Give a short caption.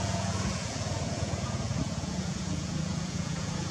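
An engine running steadily, a low even hum with a steady hiss over it.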